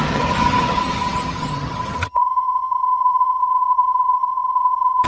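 A low car-engine rumble with outdoor noise, cut off abruptly about two and a half seconds in by a steady, loud 1 kHz censor bleep. The bleep lasts about three seconds and stops sharply.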